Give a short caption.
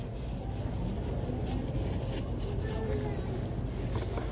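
Background chatter of a busy restaurant dining room: overlapping voices.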